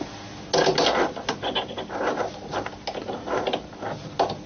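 Short round metal blank being fitted by hand into the jaws of a three-jaw lathe chuck, clicking and scraping metal on metal. A cluster of clicks comes about a second in, and a single sharper click near the end.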